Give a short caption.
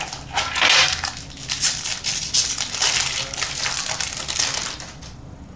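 A cardboard trading-card box being handled and opened by hand: scattered clicks and knocks of the box and its lid.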